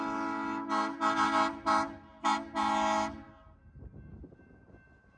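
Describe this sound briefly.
A departing train's horn: a chord of several tones held steady.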